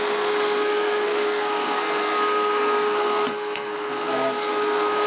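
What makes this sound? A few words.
vacuum cleaner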